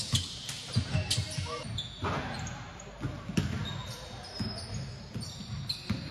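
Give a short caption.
Basketballs bouncing on a hardwood gym floor, a run of irregular thuds as players dribble.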